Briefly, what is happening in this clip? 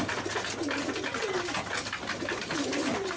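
Domestic homing pigeons cooing over and over, low and throaty, with a steady scatter of small clicks as they peck grain from a metal trough feeder.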